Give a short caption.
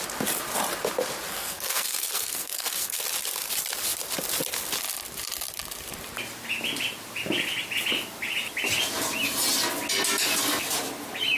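Young chicks cheeping.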